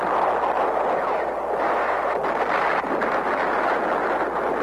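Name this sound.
explosions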